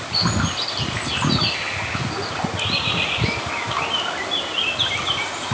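Several songbirds chirping and singing in short, quick phrases, over a low, uneven rustle.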